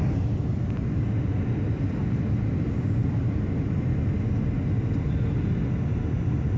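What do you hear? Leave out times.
Steady cabin noise of a Boeing 757-300 descending on approach, a low rumble of engines and airflow heard from inside the cabin.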